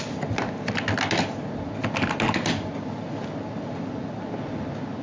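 Typing on a computer keyboard: two quick runs of keystrokes in the first three seconds or so, as a search term is typed in.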